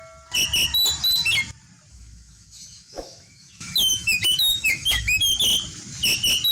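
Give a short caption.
Oriental magpie-robin (kacer) singing loudly: bursts of quick, varied whistled notes that glide up and down.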